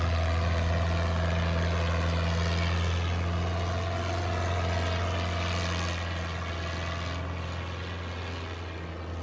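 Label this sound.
tractor engine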